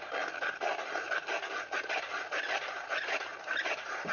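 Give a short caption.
A hand-cranked plastic ice shaver being turned steadily, its blade scraping and crunching through ice cubes into fine shaved ice: a continuous gritty rasp full of quick crackles.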